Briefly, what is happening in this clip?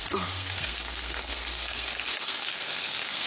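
Filled corn tortillas with meat, onions and cheese frying in a hot nonstick pan, a steady sizzle.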